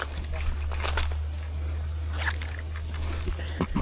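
Steady low rumble on the microphone, like wind or handling noise, with scattered light knocks and rustles from footsteps on a paved path and a fishing rod being carried.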